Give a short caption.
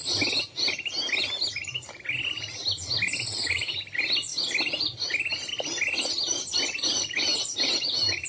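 Small songbirds chirping in a dense, continuous chatter.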